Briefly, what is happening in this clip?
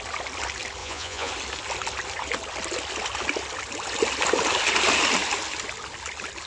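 A crowd of fish splashing and churning at the water's surface as they feed on scattered pellets: an even, ongoing wash of splashes and gurgles with louder surges several times.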